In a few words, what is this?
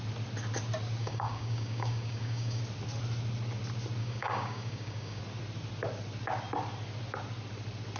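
kitchen utensils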